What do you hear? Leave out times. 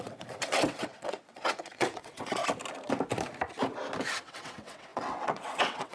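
Hands handling a boxed toy set's packaging, making irregular rustles, crinkles and light taps.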